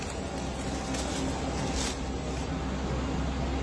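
A steady low rumble, with a few short knocks.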